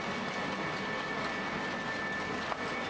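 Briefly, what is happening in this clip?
A sawdust pellet production line running: a steady machine whine in several pitches over a continuous rattle of freshly pressed wood pellets pouring and shaking on a vibrating screen.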